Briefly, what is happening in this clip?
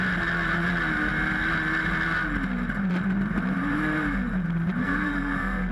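Motorcycle engine of a caged dirt-track racing kart running hard, its pitch climbing and dipping again and again as the driver works the throttle and gears, heard from onboard over a steady hiss.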